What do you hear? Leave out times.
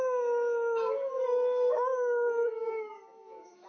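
Alaskan Malamute howling: about four long howls in a row, each starting a little higher and sliding slowly down in pitch, with brief breaks for breath between them.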